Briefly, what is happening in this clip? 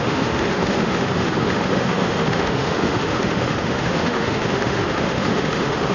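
B-25J Mitchell bomber's Wright R-2600 radial engines idling steadily, with no change in speed.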